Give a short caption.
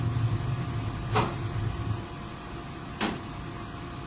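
Four sharp knocks or clicks.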